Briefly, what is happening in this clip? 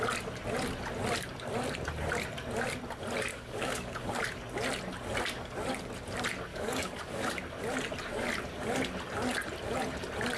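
Brastemp BWP11 top-loading washing machine agitating a load of clothes in water. It makes a rhythmic sloshing and swishing in even, repeated strokes, the initial agitation of the wash cycle.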